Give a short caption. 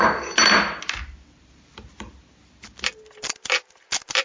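Aluminium branding-iron stamp heads knocking and sliding against each other on a workbench, giving two ringing metallic clinks.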